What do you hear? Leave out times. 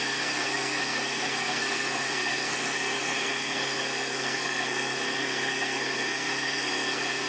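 Combined rice mill running continuously with a steady machine hum and a high whine.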